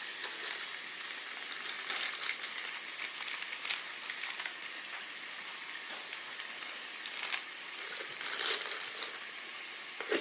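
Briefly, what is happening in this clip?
Chicken pieces frying in oil in a metal pan, a steady sizzle.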